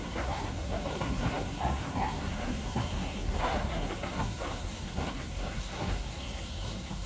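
Robert Stephenson & Hawthorns 0-4-0 saddle-tank steam locomotive passing slowly, hissing steam from around its cylinders, with the rumble of wheels on the rails and irregular knocks from the train.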